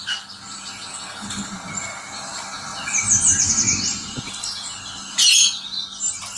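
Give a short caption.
Recorded birdsong, repeated high chirps and trills, playing from a television.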